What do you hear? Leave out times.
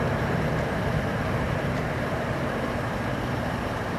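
Steady low rumble of street traffic.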